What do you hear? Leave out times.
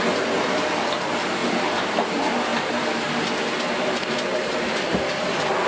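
Dyson Big Ball Animal (CY23) cylinder vacuum cleaner running steadily while its floor tool is pushed over a hard floor, with a few small clicks.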